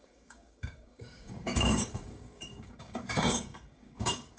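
Clinks and knocks against a stainless steel mixing bowl: a few faint taps, then three louder clinks that ring briefly, the loudest about one and a half seconds in.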